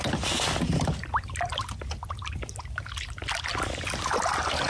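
Lake water splashing and dripping around a hand held over the side of a canoe as a chain pickerel is released, many small drips and sloshes, with a fuller swirl of water near the end as the fish swims off.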